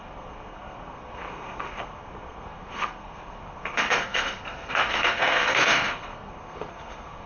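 Handling noises on a workbench: a single knock about three seconds in, then a couple of seconds of irregular scraping and clattering as a small hand saw and a piece of wood are picked up and handled.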